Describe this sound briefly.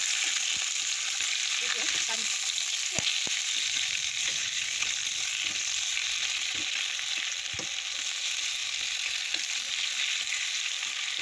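Bok choy sizzling steadily in a hot nonstick pan, with scattered light clicks from metal tongs turning the leaves.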